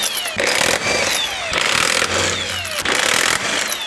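Impact wrench hammering rear-wheel lug nuts loose in about four bursts. Each burst ends in a falling whine as the tool spins down.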